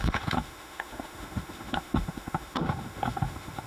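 Irregular clicks and knocks, a few of them sharp and loud, typical of a camera being handled and bumped inside a wooden hunting blind.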